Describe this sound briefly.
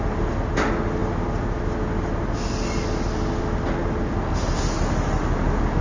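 Dredger's deck machinery running steadily with a heavy hum.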